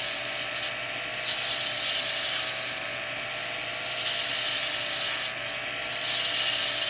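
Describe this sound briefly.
Jeweler's lathe motor running with a steady hum that wavers slightly in pitch.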